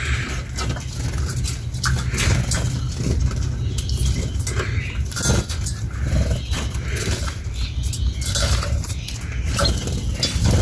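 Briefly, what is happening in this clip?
Small cage birds bathing in a shallow metal water bowl: a faint, irregular patter of splashes and water flicks as they dip and shake their wings.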